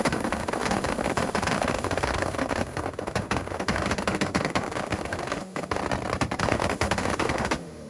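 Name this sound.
car engine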